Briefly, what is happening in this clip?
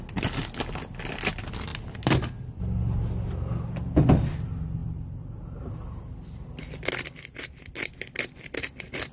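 Crinkly plastic bag rustling in the hands as dried herbs are shaken out of it.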